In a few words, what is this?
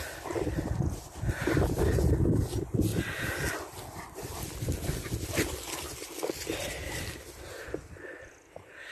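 dog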